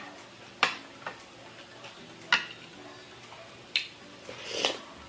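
Eating sounds of a close-miked meal with a spoon: about six sharp, separate clicks spaced unevenly, with a short wetter smacking sound just before the end.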